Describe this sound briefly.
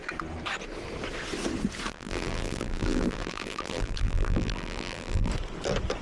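Camera gear being handled in a hard plastic case: scattered clicks, taps and knocks as the case is opened and large telephoto lenses are lifted out and fitted together.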